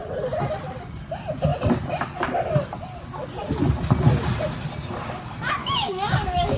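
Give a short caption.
Children's voices calling out and squealing at play, with low thumps from bouncing on a trampoline mat scattered through.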